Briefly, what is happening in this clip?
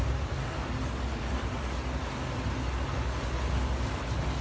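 Outboard motor of a small boat running steadily under way, with a steady rush of wind and water.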